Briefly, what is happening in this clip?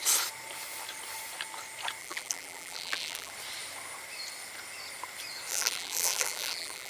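Close-up eating sounds from a man eating roast chicken by hand: wet chewing and lip-smacking clicks, with a few louder tearing bursts. Under it runs a steady high drone of insects.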